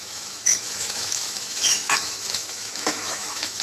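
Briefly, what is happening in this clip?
Chopped onions with mustard seeds and curry leaves sizzling in hot oil in a stainless steel pan, stirred with a steel ladle that scrapes and clinks against the pan.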